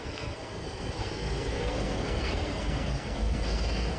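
Wind rumbling on the phone's microphone outdoors, growing stronger about halfway through, over a faint steady background hum.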